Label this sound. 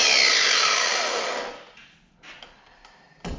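angle grinder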